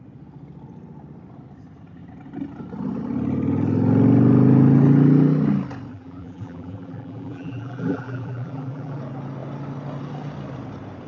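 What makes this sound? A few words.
motorcycle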